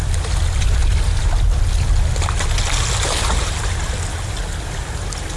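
Sea water lapping and splashing against the boulders of a rock seawall, under a steady low rumble.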